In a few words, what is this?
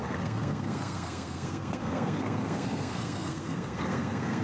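outboard motor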